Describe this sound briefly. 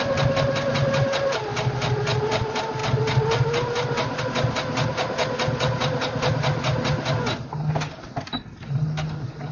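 Electric home sewing machine stitching through layered cotton fabric: a steady motor hum with a quick, even beat of needle strokes.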